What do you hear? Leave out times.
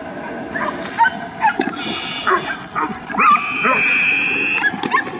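Hunting dogs barking and yelping in short, scattered calls while working a wild boar drive.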